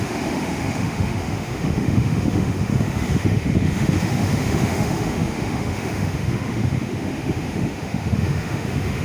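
Small sea waves breaking and washing up a sandy beach in a steady rush, with gusts of wind buffeting the microphone.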